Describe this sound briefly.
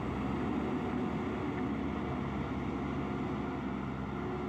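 JCB backhoe loader's diesel engine working hard as the machine pushes sand with its front bucket.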